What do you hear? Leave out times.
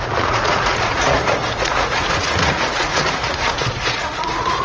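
Chicken feed pouring from a bag into a plastic poultry feeder: a steady, rain-like pattering of feed grains.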